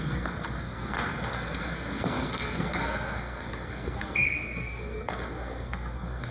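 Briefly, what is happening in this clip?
Sounds of play in a youth game in a large hall.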